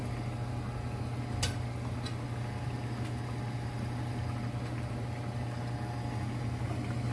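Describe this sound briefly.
Steady low hum of a kitchen fan, such as an electric cooktop's cooling fan or a range hood.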